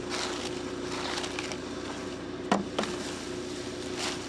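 Plastic trash bags and foil wrappers rustling and crinkling as a hand rummages through dumpster trash, with a sharp tap about two and a half seconds in.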